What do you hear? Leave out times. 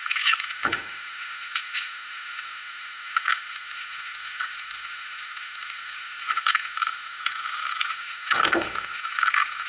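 Scattered metallic clicks and clinks of hand tools on a Mercruiser raw water pump as its housing bolts are tightened over a new wear plate, with short runs of quick ticking from a wrench or ratchet. The sound is thin, with no low end.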